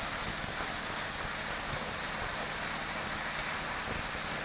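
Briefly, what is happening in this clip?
Motorised corn sheller running steadily under load, its small stationary engine droning under a constant rushing clatter of cobs and kernels through the threshing drum.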